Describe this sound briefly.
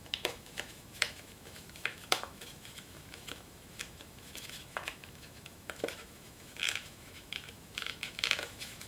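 Folded paper crackling and rustling as its layers are pulled apart and pressed into shape by hand, in scattered sharp crinkles and short rustles.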